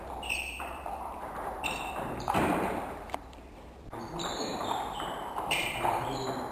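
Celluloid-type table tennis ball in a rally, clicking sharply off bats and the table top at irregular spacing, roughly a second apart.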